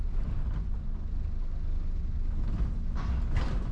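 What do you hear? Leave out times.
Inside the upper deck of a New Routemaster diesel-electric hybrid double-decker bus on the move: a steady low rumble of the drivetrain and road.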